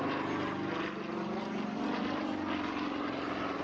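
Sukhoi Su-26 aerobatic plane's nine-cylinder radial engine and propeller running at power in flight, a steady drone that dips briefly about a second in.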